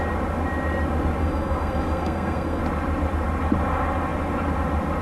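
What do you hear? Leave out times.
Steady low machinery drone of the cruise ship Seven Seas Explorer going astern.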